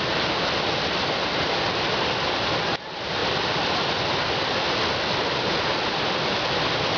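Steady rushing of a fast, muddy mountain river in monsoon flood. It dips briefly about two and a half seconds in.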